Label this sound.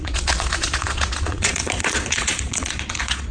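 snack wrapper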